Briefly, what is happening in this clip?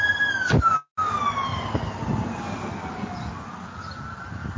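An emergency vehicle's siren wailing.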